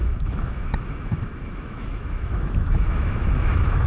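Wind buffeting an action camera's microphone during a parasail flight: a steady low rush, with a faint click about a second in.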